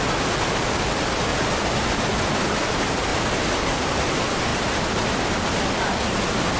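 A steady, even hiss with no other sounds in it.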